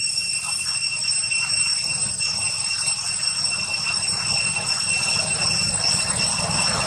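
Steady, unbroken high-pitched drone of insects in the surrounding woodland, over a low rumble.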